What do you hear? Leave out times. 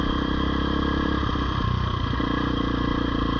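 Husqvarna FE 250 four-stroke single-cylinder dirt bike engine running while being ridden.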